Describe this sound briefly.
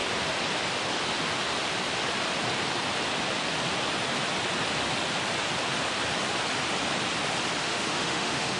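Stream water rushing over rocks and down a waterfall cascade, a steady hiss of white water.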